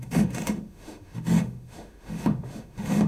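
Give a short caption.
Hand router plane cutting the wall of a mortice in wood, paring it flat.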